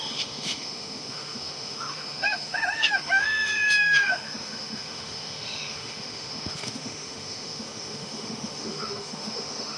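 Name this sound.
rooster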